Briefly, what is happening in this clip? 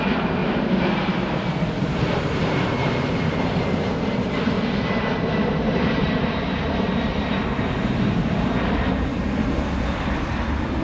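Jet engines of a McDonnell Douglas MD-11 trijet at takeoff power on the climb-out.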